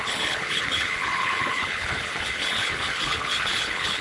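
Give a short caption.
Many motorcycle engines running together at low speed, a steady, dense mass of engine noise.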